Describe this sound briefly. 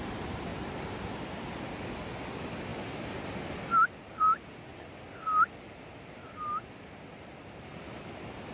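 Rushing river water.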